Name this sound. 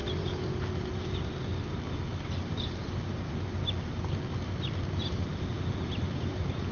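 outdoor ambience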